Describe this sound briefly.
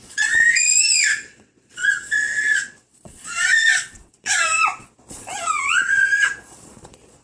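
Baby squealing.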